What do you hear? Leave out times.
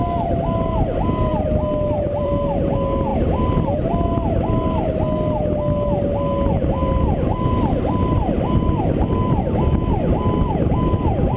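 Fire truck sirens sounding while the truck drives on a call. One siren repeats a fast up-and-down cycle throughout.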